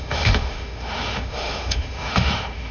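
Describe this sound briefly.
A few faint, short clicks scattered over light rustling, like small handling noises.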